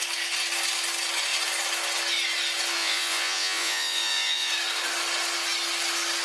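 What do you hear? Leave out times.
Loud amplified scraping and rubbing noise from a contact-miked styrofoam sound sculpture and plastic, played as a live loop.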